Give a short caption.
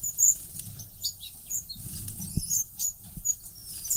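Gouldian finches chirping.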